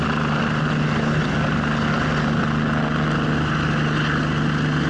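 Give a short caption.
Kawasaki BK117 twin-turbine helicopter running close by as it hover-taxis low across the airfield, a loud steady engine-and-rotor sound with held low tones.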